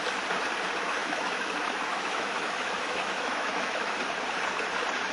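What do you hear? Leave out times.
A steady, even rushing noise, like running water, with no tone or rhythm in it.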